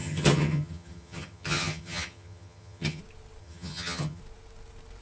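Small rocket stands being picked up and slid across a desktop: about four short scrapes and knocks, the loudest about half a second in.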